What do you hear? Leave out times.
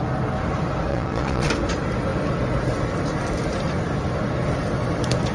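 Steady low background hum. A few faint, brief ticks come as raw gyoza are set down in an oiled nonstick frying pan.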